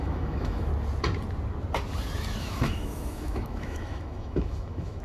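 Footsteps climbing a travel trailer's fold-out metal entry steps: a few sharp knocks, irregularly spaced, mostly in the first half. Under them runs a low steady rumble of road traffic.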